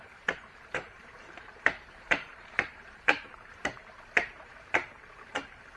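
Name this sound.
woodworking tool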